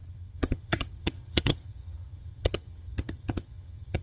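Computer keyboard keys being typed, sharp separate keystrokes in two short runs with a pause of about a second between them.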